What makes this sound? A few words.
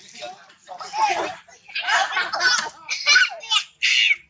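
monkey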